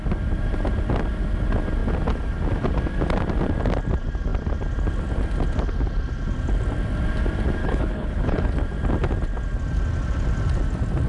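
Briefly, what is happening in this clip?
Aeros 2 microlight aircraft's engine and propeller droning steadily in flight, with heavy wind buffeting on the microphone.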